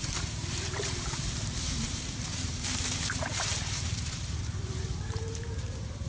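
Hands sloshing and splashing in shallow muddy water among brush while feeling for fish, with scattered short clicks and rustles of leaves and stems.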